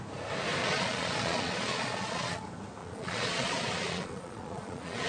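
A hand stroking a calico cat's fur close to the microphone: three soft rustling strokes, the first long, the next two shorter.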